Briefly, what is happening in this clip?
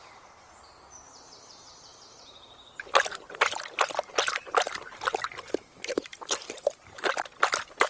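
Golden retriever lapping water from a metal bowl.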